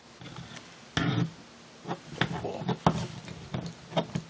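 A plastic action figure handled and stood on a tabletop by hand: a handful of light clicks and knocks, spread through the few seconds, with a short rustle about a second in.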